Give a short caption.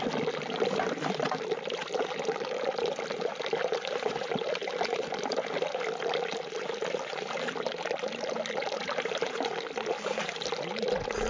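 Running water flowing steadily and continuously.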